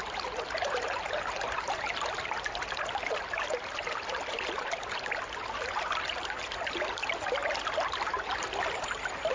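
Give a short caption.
Steady trickling, babbling water, as of a small stream, running evenly without a break.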